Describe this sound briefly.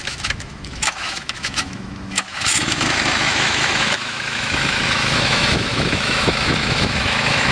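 Walk-behind lawn mower's small single-cylinder engine being pull-started.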